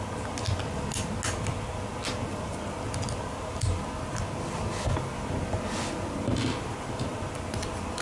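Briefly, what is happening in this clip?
Small plastic Lego pieces clicking as they are handled and pressed together: sparse, irregular sharp clicks.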